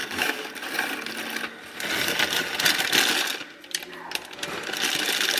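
Dry pasta poured from a plastic bag into a cardboard box, rattling as it falls, with the plastic bag crinkling. The pouring pauses briefly about three and a half seconds in, then starts again.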